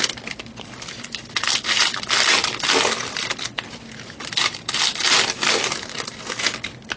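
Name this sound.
card pack wrapper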